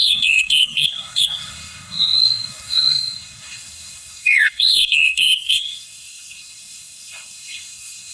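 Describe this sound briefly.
Oriental magpie-robin singing.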